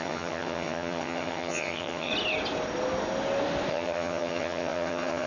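Steady ambient hiss with a held hum-like tone, a second tone gliding up to meet it midway, and a short run of quick bird-like chirps about one and a half seconds in.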